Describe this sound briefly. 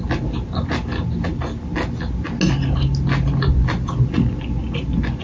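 Spoon clinking and scraping against a ceramic bowl and a food container, in scattered sharp clicks, with chewing in between.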